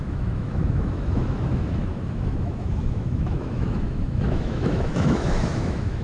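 Ocean surf breaking on a beach under wind buffeting the microphone. About four and a half seconds in, a wave washes in and the hiss grows louder.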